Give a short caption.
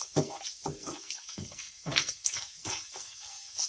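Wooden spoon stirring frying ground beef mince with onion and tomato paste in a frying pan.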